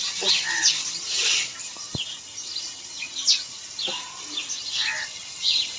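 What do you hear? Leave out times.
A metal spoon stirring and scraping in a steel pot of dal cooking on the fire: faint, irregular scrapes and clinks.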